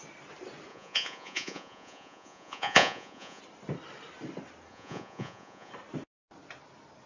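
Dishes and utensils clinking and knocking against a wooden cutting board: a handful of separate short knocks, the sharpest about two and a half seconds in. A brief dropout to dead silence near the end.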